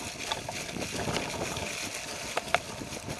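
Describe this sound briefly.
Mountain bike rolling downhill over a trail covered in dry leaves, with a steady rustling rumble and frequent sharp clicks and rattles from the bike over the rough ground.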